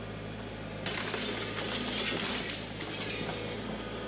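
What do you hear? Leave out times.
A Case excavator's engine running steadily while its bucket tears apart a wooden shed: wood cracking, splintering and crashing in repeated spells.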